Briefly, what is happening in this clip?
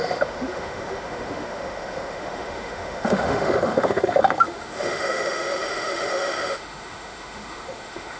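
Scuba regulator breathing underwater.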